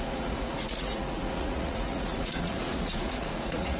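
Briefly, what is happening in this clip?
Light, scattered clicks and taps of wire ends and fingers against a solar panel junction box and its metal terminal strips as the wires are positioned, over a faint steady hum.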